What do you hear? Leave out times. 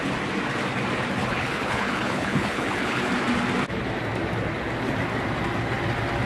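HO-scale model freight train running on the track: the metal wheels of the wagons give a steady, rain-like rolling clatter on the rails.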